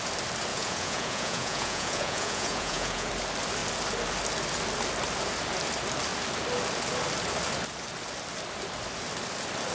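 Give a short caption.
Heavy rain falling in a steady, dense hiss.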